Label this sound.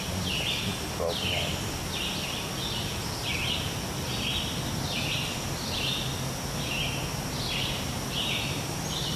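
animal chirping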